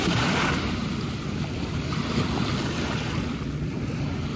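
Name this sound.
waves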